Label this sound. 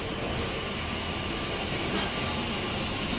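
subway train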